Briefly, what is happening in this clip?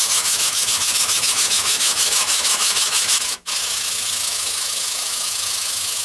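Steel multitool blank being wet-sanded on an abrasive strip, starting with a burst of rapid, even rubbing strokes. After a short break a small electric power tool runs steadily for most of the rest.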